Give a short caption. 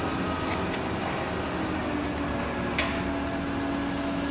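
Mobile crane's engine running steadily, its pitch stepping up and down several times as the crane works. A few sharp knocks stand out over it.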